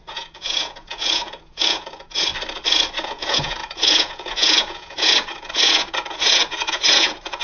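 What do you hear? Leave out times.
Spring pole lathe turning a jacaranda plate.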